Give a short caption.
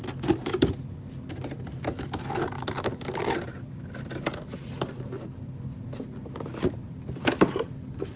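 Unboxing by hand: cardboard box and packaging handled and a plastic toy car set down, giving scattered clicks, taps and rustles.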